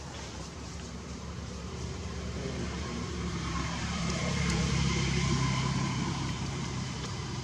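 A motor vehicle passing: a low engine hum that swells to its loudest about four and a half seconds in and then fades away.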